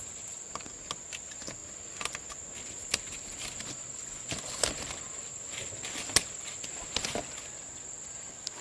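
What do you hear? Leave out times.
A steady high-pitched insect chorus, like crickets, runs throughout, with scattered sharp clicks and knocks at irregular intervals.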